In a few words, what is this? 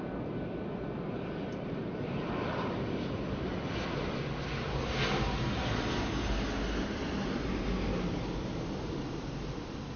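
jet airliner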